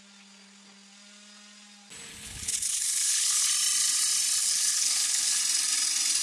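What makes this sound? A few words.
wood lathe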